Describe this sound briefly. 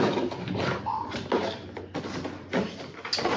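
Cardboard box being opened by hand: its top flaps pulled up and folded back, with a run of scrapes, rustles and sharp knocks.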